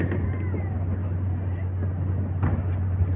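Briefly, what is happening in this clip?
Distant aerial fireworks bursting and crackling over a steady low rumble.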